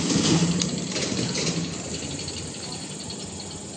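A motor vehicle's engine running close by, loudest in the first second and then slowly fading as it moves away.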